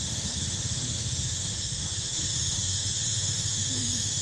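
Steady outdoor ambience: a continuous high-pitched insect drone over a low rumble.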